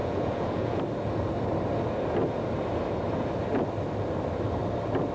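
Steady running noise of a moving vehicle: an even engine and road rumble with a few faint clicks.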